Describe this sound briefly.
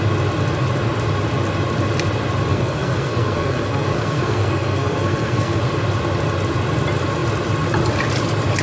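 A wooden spoon stirs potato and asparagus in a stainless steel pot.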